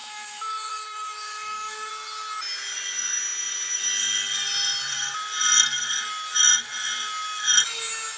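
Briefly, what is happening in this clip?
High-speed rotary tool spinning a polishing bit against brass blowtorch parts.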